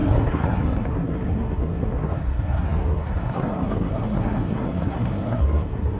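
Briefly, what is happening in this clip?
Airflow buffeting a camera's microphone while flying under an open parachute canopy: steady wind noise, heaviest in the low end.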